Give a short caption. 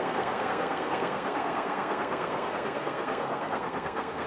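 Norfolk & Western Class J 611's excursion train rolling along the track, a steady rush of wheel and rail noise with clickety-clack.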